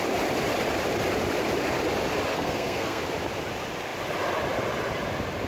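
Mediterranean surf breaking and washing up a pebbly shore, a steady rush of waves that eases slightly about three and a half seconds in.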